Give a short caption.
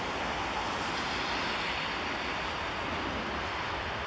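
Jet engines of a four-engined Airbus A340 at taxi power: a steady whine and rush as the airliner rolls past.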